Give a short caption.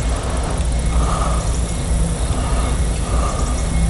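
Diesel locomotives of a loaded coal train running slowly at restricting speed: a steady low engine rumble.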